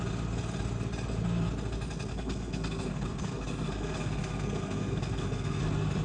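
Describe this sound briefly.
Auto-rickshaw's small engine running steadily at idle.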